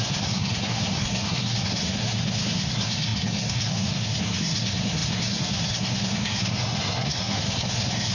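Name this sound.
car engine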